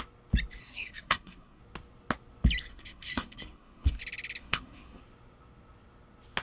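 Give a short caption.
Feathered bird cat toy chirping.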